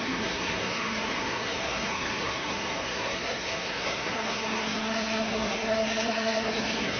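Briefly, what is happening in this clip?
Cardboard shredding and baling machinery running steadily: a loud, even mechanical din with a constant low hum from the motors and hydraulics.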